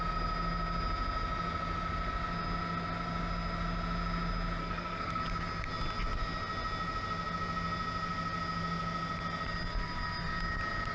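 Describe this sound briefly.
Bell 206B3 JetRanger helicopter's Allison 250 turboshaft engine and rotor running on the ground, a steady high turbine whine over rotor and engine noise.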